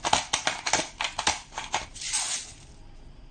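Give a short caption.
Black pepper grinder being twisted over a salad.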